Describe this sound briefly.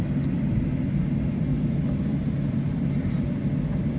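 Steady cabin noise of a jet airliner taxiing, heard from inside the cabin: a continuous low rumble with a steady engine hum.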